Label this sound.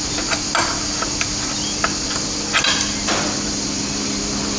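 hand tools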